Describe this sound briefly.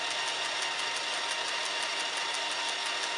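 Two sharp clicks.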